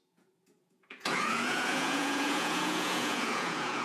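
Ninja countertop blender running on high, chopping slices of dry bread into coarse crumbs. The motor starts abruptly about half a second in, runs steadily, and begins to wind down near the end.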